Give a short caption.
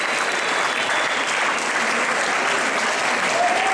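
Audience applauding steadily after a dance.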